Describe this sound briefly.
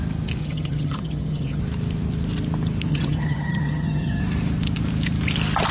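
Water sloshing, with scattered sharp clicks and knocks over a steady low hum.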